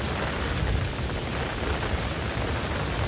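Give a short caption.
Heavy rain falling steadily with a deep rumble.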